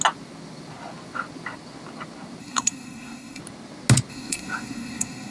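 A handful of sparse, faint clicks from a computer mouse and keyboard while the tour-building software is operated, the loudest about four seconds in.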